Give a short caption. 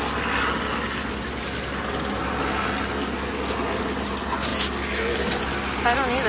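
Inside a car cabin.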